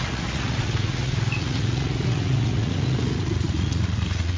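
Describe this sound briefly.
Street traffic: motor vehicle engines running and passing close by.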